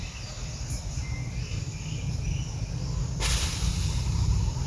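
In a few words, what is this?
bird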